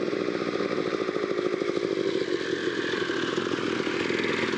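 Dirt bike engines idling steadily, with an even, rapid firing pulse.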